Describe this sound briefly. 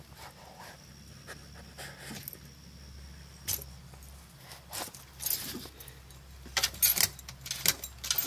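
Dog collar tags and a studded collar jingling in irregular bursts as a French bulldog moves and paws about, with quiet gaps between the bursts.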